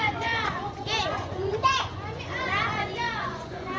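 Several children talking and shouting excitedly over one another in high voices.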